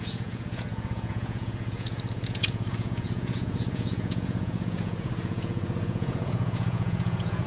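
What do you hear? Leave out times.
A motor vehicle's engine passing by.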